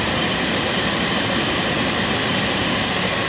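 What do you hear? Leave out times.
Steady jet aircraft noise.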